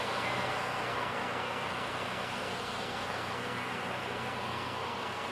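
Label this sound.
snowplow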